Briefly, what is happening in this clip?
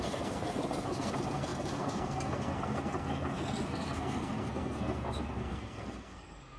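Heavy earthmoving machine's diesel engine running close by.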